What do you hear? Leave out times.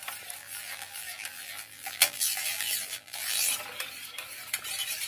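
Wire whisk stirring hot milk custard in a stainless steel saucepan, scraping and clinking against the pot's sides and bottom.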